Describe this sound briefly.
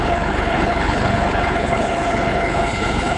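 Aérospatiale SA365N1 Dauphin helicopter running on the ground with its main rotor turning: a loud, steady turbine whine made of several held tones over the continuous noise of the rotor.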